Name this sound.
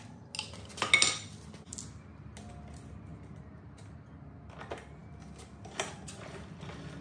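bike chain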